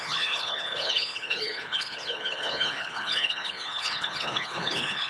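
Malinois Waterslager canaries singing, several at once, in rapid overlapping trills and rolls over a steady background noise.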